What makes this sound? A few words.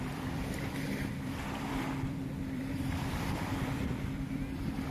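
waves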